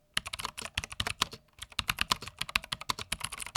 Sound effects > Other mechanisms, engines, machines
Very Fast Typing Longer
Very fast typing on a mechanical keyboard. Recorded using a Pyle PDMIC-78
key, keyboard, tapping, typing